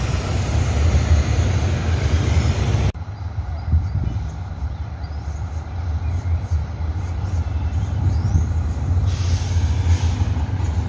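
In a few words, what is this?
bus engine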